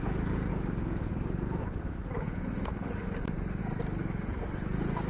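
A 100cc single-cylinder four-stroke motorcycle engine running steadily while riding, with a fast, even beat.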